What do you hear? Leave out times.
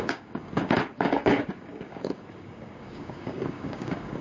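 Clear plastic compartment tackle box full of plastic fishing bobbers being shut and handled.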